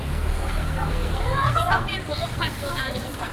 Datong Rd., Hengshan Township - Sightseeing Street
Sightseeing Street, Many students and tourists
Hsinchu County, Taiwan, January 2017